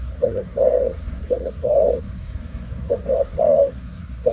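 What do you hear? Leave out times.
Spotted dove cooing: low coos in quick pairs, repeated in runs with two short breaks.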